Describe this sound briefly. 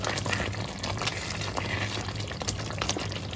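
Thick tomato spaghetti sauce boiling in a skillet with spaghetti cooking in it: steady bubbling with many small pops, as a silicone spatula stirs through the pasta and sauce. A steady low hum runs underneath.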